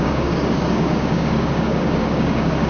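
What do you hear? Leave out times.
Sportsman 1000-watt portable generator's small engine running steadily at an even, unchanging pitch.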